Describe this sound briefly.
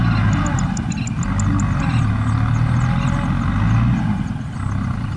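Distant tractor engine working in a muddy paddy field, a low uneven rumble that surges and eases.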